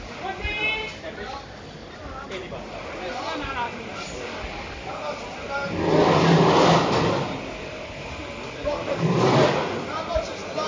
Billingsgate fish market Canary Wharf, London Borough of Tower Hamlets, London, UK - Billingsgate fish market recording
Walking around the market with a Zoom stereo mic, includes sounds of traders, porters, customers and crabs on polystyrene boxes.